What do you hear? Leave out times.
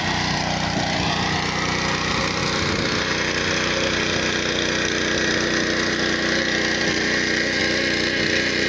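The Honda GX200 single-cylinder four-stroke petrol engine of a walk-behind power weeder running steadily under load as its rotary tines till soil between crop rows.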